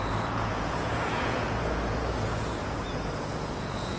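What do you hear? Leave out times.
Distant vehicle engine over a steady outdoor hum.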